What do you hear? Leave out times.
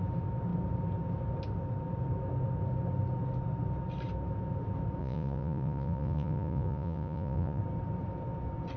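Eurostar Class 374 (Siemens Velaro E320) high-speed train decelerating under 1,500 V DC, heard from on board: the IGBT traction inverter's braking sound over the low rumble of running.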